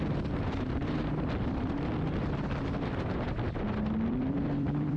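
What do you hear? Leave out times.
Can-Am Maverick X3's turbocharged three-cylinder engine heard from the cab while driving a dirt trail, its pitch rising and falling again and again as the throttle is worked.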